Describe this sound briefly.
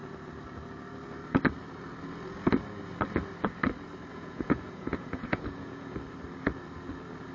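Muffled, steady drone of a snowmobile engine, picked up by a camera mounted on the moving sled.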